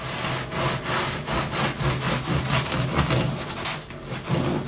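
Bread knife sawing back and forth through the hard crust of a freshly baked pain de campagne loaf, in quick repeated strokes.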